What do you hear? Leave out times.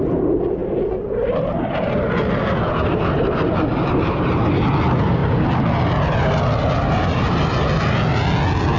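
Two RAAF F-35A fighter jets' afterburning turbofan engines passing low overhead.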